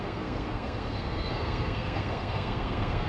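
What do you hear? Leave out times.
Double-stack intermodal container freight train rolling past at a distance.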